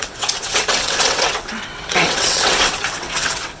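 Plastic poly mailer bag crinkling and rustling as it is cut open with scissors and the plastic-wrapped shirt inside is pulled out.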